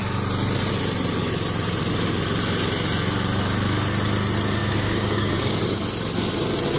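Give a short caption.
Ferrari 95RS compact tractor with its 40 hp Lombardini engine running steadily, driving a front-mounted Alfagri brush-cutter mower through grass.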